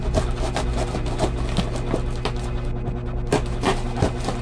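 Scattered small clicks and taps of a parcel being handled and opened by hand, with three louder knocks in quick succession near the end. A low steady hum runs underneath.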